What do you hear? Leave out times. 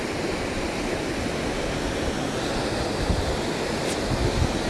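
A steady rush of water with the sound of surf and of water running over rock.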